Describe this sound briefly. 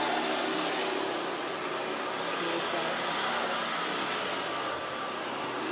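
A steady rushing background noise that swells and eases slowly a few times, with a faint low hum underneath.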